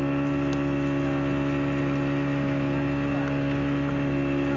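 Small fishing boat's engine running at a constant speed, a steady drone that holds one pitch throughout.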